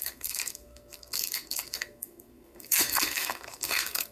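Foil wrapper of a Pokémon TCG Silver Tempest booster pack crinkling and tearing as it is torn open by hand. The crackles are scattered, with a short lull in the middle and a louder crinkle about three seconds in.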